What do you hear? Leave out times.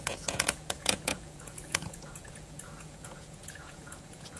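A stirrer clicking and tapping against a small beaker as honey is stirred into water, in two clusters of quick taps with faint ticks in between, over a steady low hum.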